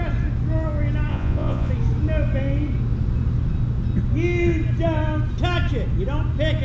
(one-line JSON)
{"title": "Old Abilene Town, near 215 SE 5th St, Abilene, KS, USA - Old Abilene Town Gunfight (Intro)", "date": "2017-08-27 16:02:00", "description": "*Caution: Loud sound at 1:27* Actors, portraying Wild Bill Hickok and others, begin their western gunfight show with a safety speech. An aluminum can is shot to demonstrate the danger posed by a blank cartridge. The diesel engine used by the Abilene & Smoky Valley Railroad maneuvers in the background. Stereo mics (Audiotalaia-Primo ECM 172), recorded via Olympus LS-10.", "latitude": "38.91", "longitude": "-97.21", "altitude": "348", "timezone": "America/Chicago"}